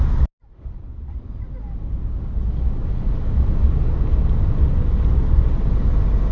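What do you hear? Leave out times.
Steady low rumble of wind buffeting the microphone.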